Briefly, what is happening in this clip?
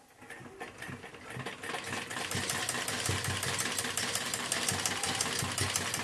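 Domestic sewing machine stitching lace onto fabric.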